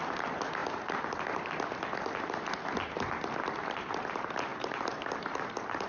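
Audience applauding, with a few hands clapping close by standing out as sharp individual claps.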